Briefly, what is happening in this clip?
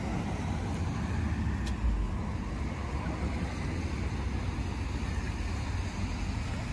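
Steady low rumble of outdoor background noise, with a few light clicks late on.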